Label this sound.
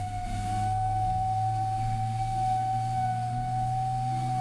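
fire truck siren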